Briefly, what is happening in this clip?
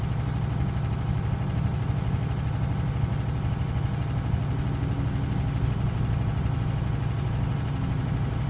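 Heavy diesel engines of an off-road dump truck and a hydraulic excavator running steadily in a deep drone.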